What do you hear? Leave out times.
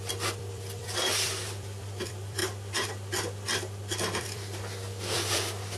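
Hands handling a small metal and wood drill-bit sharpening jig: scattered light clicks, taps and rubbing.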